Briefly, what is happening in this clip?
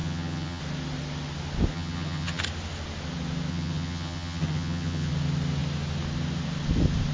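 A motor running steadily with a low, even hum.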